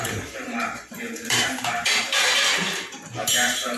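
A metal spoon scraping and clinking in a brass bowl and on metal plates during a meal, with several loud scrapes from about one and a half seconds in.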